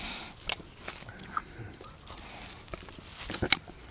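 Close-miked mouth sounds of eating a spoonful of ice cream from a root beer float: soft smacking and chewing with a few sharp clicks, the loudest cluster of clicks near the end.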